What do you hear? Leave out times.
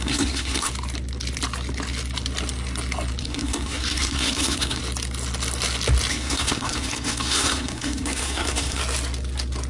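Crispy fried chicken being bitten into and chewed close to the microphone, with crunching of the crust and crinkling of a disposable plastic glove.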